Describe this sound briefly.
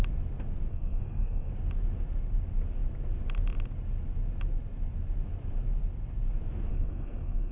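Car heard from inside the cabin.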